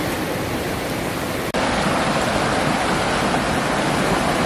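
Steady rushing of a flowing river. The sound briefly drops out about one and a half seconds in and comes back a little louder.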